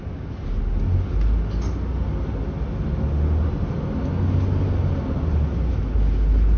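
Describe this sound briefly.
Cabin sound inside an Alexander Dennis double-decker bus: the engine runs with a steady low rumble under the hiss of the air conditioning.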